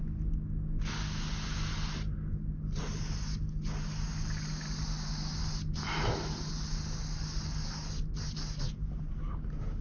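Aerosol spray paint can hissing in a series of sprays as a graffiti letter is filled in: several longer sprays of a second or two, then quick short puffs near the end.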